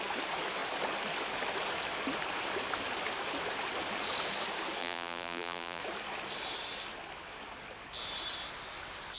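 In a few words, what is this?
river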